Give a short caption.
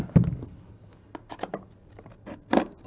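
Hard-shell card briefcase with a metal frame being slid out of its cardboard box and handled, giving a run of irregular knocks, clicks and scrapes.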